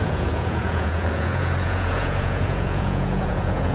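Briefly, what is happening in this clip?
A motor vehicle's engine running close by, a loud low rumble whose pitch shifts slightly a couple of times, over street traffic noise.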